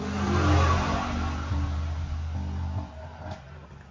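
A motor vehicle's engine running, swelling to its loudest about a second in and fading away near the end.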